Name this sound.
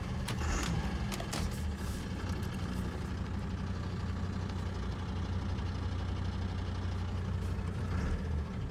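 truck engine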